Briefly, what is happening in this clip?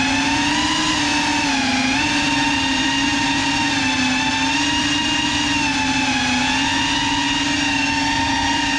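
Electric motors and propellers of a small FPV quadcopter whining steadily, the pitch wavering up and down a little as the throttle changes.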